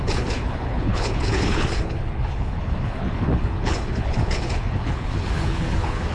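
Wind buffeting an action camera's microphone while cycling: a steady, loud low rumble, broken by a few short, brighter scraping noises.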